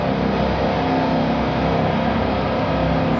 Venedig, Italien - Venice Biennale - Australian Pavillion
At the Venice Biennale 2022 inside the Australian Pavillion - the sound of a a live performed guitar drone. The work DESASTRES is an experimental noise project that synchronises sound with image. The work takes the form of a durational solo performance as installation. Marco Fusinato will be performing during the opening hours of the Biennale – a total of two hundred days. Fusinato will perform live in the Pavilion using an electric guitar as a signal generator into mass amplification to improvise slabs of noise, saturated feedback, and discordant intensities that trigger a deluge of images onto a freestanding floor-to-ceiling LED wall.
international ambiences
soundscapes and art enviroments
Veneto, Italia